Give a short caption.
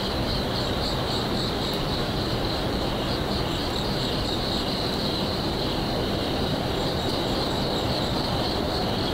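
Night insects calling: a steady, shrill trill.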